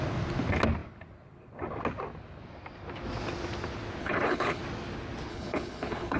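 RV Lock keyless entry door handle knocking and clicking against the RV door as it is pressed and worked into place by hand: a handful of short, light knocks, the loudest about half a second in.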